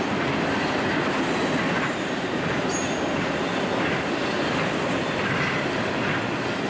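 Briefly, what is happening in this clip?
Freight cars loaded with highway trailers rolling past close by at speed: a steady rumble of steel wheels on rail, with scattered clicks as the wheels cross the rail joints.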